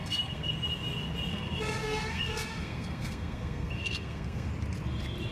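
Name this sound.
vehicle horn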